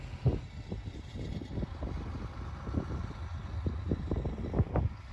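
Blizzard wind gusting hard against the microphone: a constant low rumble broken by irregular buffeting thumps, over a steady hiss of wind-driven snow.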